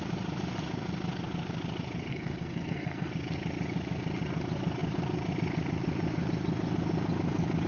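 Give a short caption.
Indonesian CC203-class diesel-electric locomotive approaching under power, its diesel engine running with a steady pulsing beat that grows steadily louder as it nears.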